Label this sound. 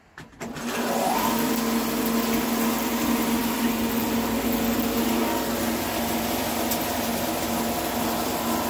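hammer mill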